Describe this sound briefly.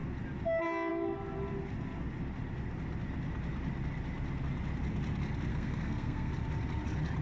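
GRU 20 diesel locomotive working hard as the passenger train accelerates, with a steady heavy rumble.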